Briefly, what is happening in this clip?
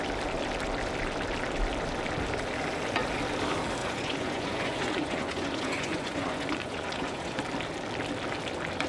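Cream sauce of mixed wild mushrooms bubbling and sizzling as it reduces in a cast-iron pan.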